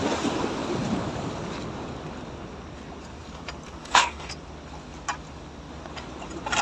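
Sea waves washing against breakwater rocks, with wind. A sharp knock about three and a half seconds in, and two fainter ones later.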